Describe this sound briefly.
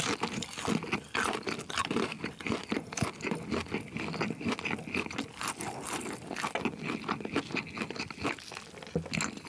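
Close-miked crunching and chewing of crispy fried chicken coated in spicy cheese seasoning powder.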